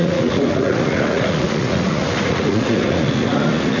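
Muffled, indistinct speech from a man addressing the room, heard dull and far off over a steady low background hum.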